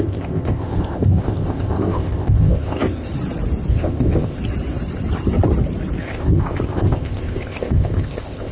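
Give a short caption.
Wind buffeting the microphone on an open boat, with small waves knocking against the hull in irregular low thumps.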